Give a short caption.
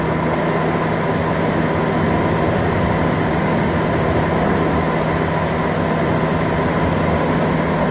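Steady mechanical hum with a constant hiss, unchanging throughout.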